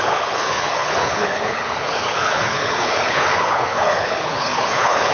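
Several electric 1:10 RC off-road buggies racing on an indoor carpet track: a whining of motors that rises and falls as the cars accelerate and brake, over a steady haze of drivetrain and tyre noise, echoing in a large hall.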